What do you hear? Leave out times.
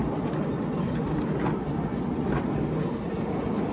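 Ride-on miniature steam railway train running along its track: a steady rumble and clatter of wheels on rail.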